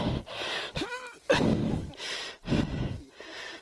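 A person panting hard in short, rapid breaths from the strain of rocking and pulling a dirt bike stuck in mud, with a brief voiced grunt about a second in.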